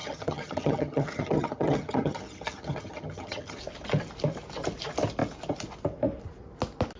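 Metal spoon stirring crepe batter in a plastic tub, making irregular clicks and scrapes against the container's sides and bottom. The stirring fades about five and a half seconds in, with two last sharp taps shortly after.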